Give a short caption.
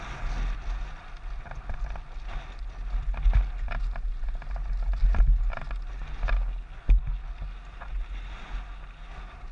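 Wind buffeting a helmet-mounted camera's microphone while riding a rough, rocky trail, a constant low rumble with frequent knocks and rattles from the bumps.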